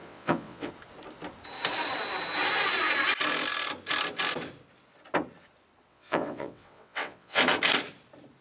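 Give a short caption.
Cordless drill running into a plywood panel fixed to the van's sheet-metal wall.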